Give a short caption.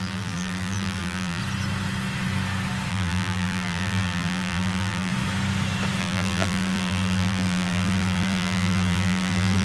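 Deutz tractor's diesel engine running steadily under load while driving its front and side mowers through tall grass, growing louder as it comes closer.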